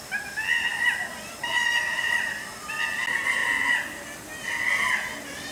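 Chimpanzee screaming: a run of about six high-pitched calls, roughly one a second, each held for under a second.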